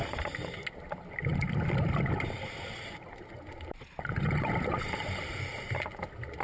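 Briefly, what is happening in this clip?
Muffled underwater water noise picked up by a camera in a waterproof housing as a diver swims.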